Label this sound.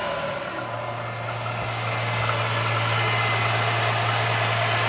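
car engine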